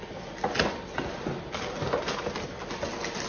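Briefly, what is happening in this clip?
Cardboard cereal box being pried open by hand: scattered taps, scrapes and tearing of the box flaps.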